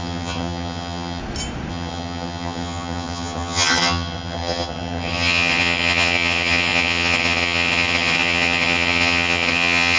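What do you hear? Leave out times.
TIG (GTAW) welding arc on steel.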